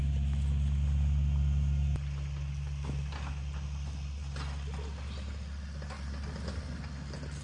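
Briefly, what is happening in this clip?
An engine running steadily at a constant speed, with scattered metallic clanks and rattles.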